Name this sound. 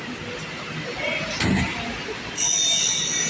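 car trunk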